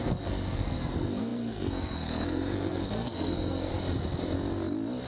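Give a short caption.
KTM 350 XC-F dirt bike's single-cylinder four-stroke engine under way, revving up and falling back again and again with the throttle, heard from the bike.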